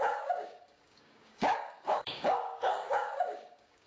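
A dog barking in a rapid series of short barks, a few at the start, a pause of about a second, then about six more in quick succession.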